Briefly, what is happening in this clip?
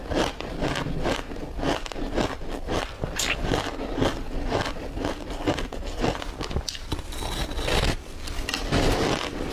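Shaved buckwheat ice being bitten and chewed.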